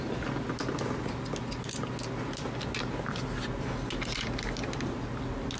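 Light scattered clicks and rattles of small steel screwdriver bits being handled in a plastic bit case and one fitted into a precision screwdriver, with a sharper click at the start and another about four and a half seconds in.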